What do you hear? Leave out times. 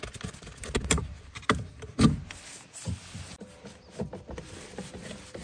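Portable generator engine running steadily.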